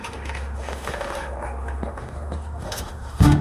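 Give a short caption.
Gasoline pouring from a gas can through a funnel into a lawn mower's empty fuel tank, a steady trickle.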